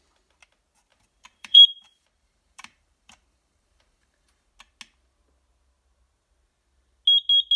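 Kidde carbon monoxide alarm sounding during a test-button self-test: one sharp high beep about two seconds in, then a quick run of four beeps near the end, with a few faint clicks between.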